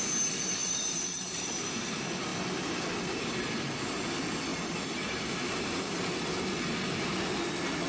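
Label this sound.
freight train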